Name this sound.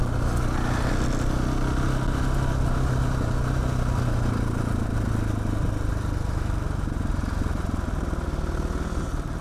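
motorcycle engine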